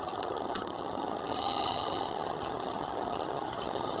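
Small screwdriver working the keyboard retaining screw out of a Dell Latitude laptop: a sharp click about half a second in and another near the end, over a steady hiss.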